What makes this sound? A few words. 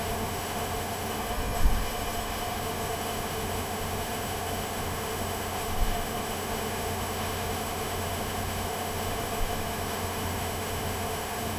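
hum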